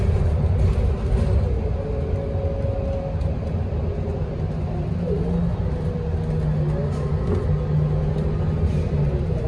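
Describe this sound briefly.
Inside a city transit bus travelling at freeway speed: a steady low drone of engine and road rumble.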